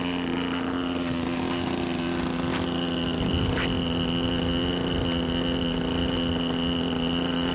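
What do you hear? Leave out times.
Small two-stroke OS 15 FP glow engine with an 8×4 propeller, on a radio-control model airplane, running.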